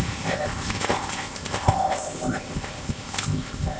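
A horse's hooves striking grass footing as it trots, a few dull irregular thuds, with faint voices in the background.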